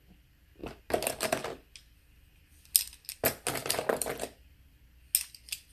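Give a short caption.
Makeup brushes clicking and clattering against each other and their holders as they are handled and dropped in, in a few short flurries.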